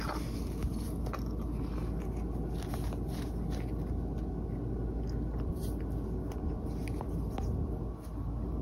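A cat mouthing and gnawing at a person's hand: faint rustling of fur with a few soft sharp clicks, two of them near the end, over a steady low hum.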